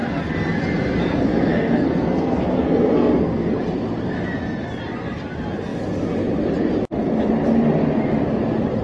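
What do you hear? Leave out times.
Great Bear's steel inverted coaster train rumbling along its track as it runs through its elements, swelling and easing as it passes, with voices of people nearby.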